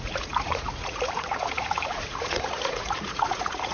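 Hands threading and tying a strap through an eye bolt: soft, irregular rustling and small scraping ticks, with one sharper tick about two and a half seconds in.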